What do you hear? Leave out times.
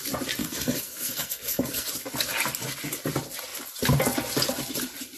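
Gloved hands scrubbing a raw whole chicken with salt in a stainless steel sink.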